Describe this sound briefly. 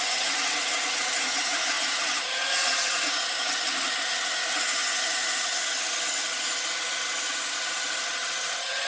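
Electric abrasive chop saw running and cutting through square steel tubing: a steady motor whine under the harsh grinding hiss of the cutoff wheel, its pitch wavering briefly a few times as the load changes.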